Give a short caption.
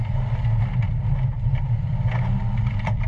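Old stock car's engine heard from inside the cabin, its note rising and falling again and again as the driver works the throttle through the laps, with scattered knocks and rattles.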